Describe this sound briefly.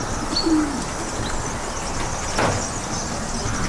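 Fairly faint bird calls.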